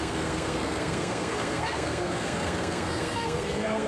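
Pulling tractor's engine running loud and steady at the start line, exhaust smoking, with a voice speaking over it.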